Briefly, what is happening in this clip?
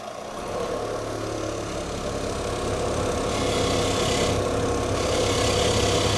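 Bench grinder motor coming up to speed and running with a steady hum.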